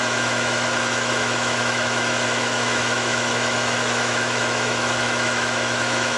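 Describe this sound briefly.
Metal lathe running steadily while a boring bar cuts inside a turned knob stem: a constant motor and gear hum with a steady high whine.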